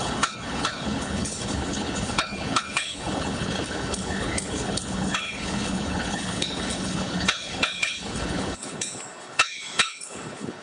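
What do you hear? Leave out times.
Metal struck on metal: irregular sharp clinks, each with a short ring.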